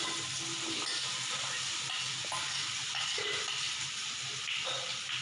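Raw green mango pieces dropped into hot tempering oil in a wok, sizzling and frying, with scattered clicks as pieces and the steel bowl touch the pan. There is a brief louder clatter with a short ring near the end.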